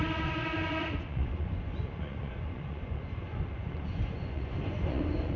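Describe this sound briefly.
PATCO rapid-transit train running through a tunnel.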